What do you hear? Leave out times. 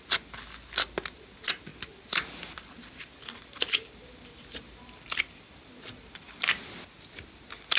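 Soft slime cubes being pried out of a clear plastic compartment case.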